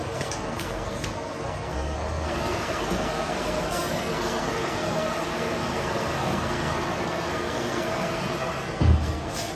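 Electric pet-drying cage running, its two built-in fans blowing steadily with a whoosh of air. A short dull thump comes near the end.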